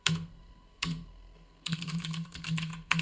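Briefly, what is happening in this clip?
Typing on a computer keyboard as a web address is entered: a few separate keystrokes.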